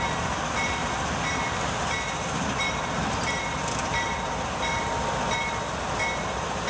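CSX freight train led by GE diesel locomotives passing close by, the engines and rolling wheels making a loud, steady rumble. A short high ringing tone repeats about every two-thirds of a second.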